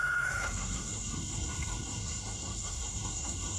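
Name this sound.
rooster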